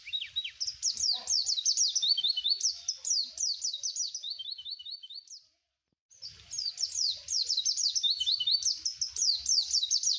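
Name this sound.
white-eye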